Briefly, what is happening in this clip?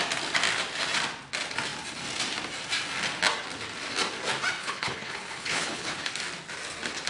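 Latex twisting balloons rubbing and scrunching against each other in the hands as bubbles are twisted and locked together: a busy, uneven run of short rubbing strokes.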